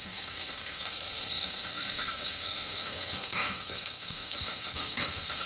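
A fork stirring thick polenta in a stainless steel saucepan, scraping and clinking against the pan, with one louder knock about three and a half seconds in and two more near the end. A steady high sizzle runs underneath.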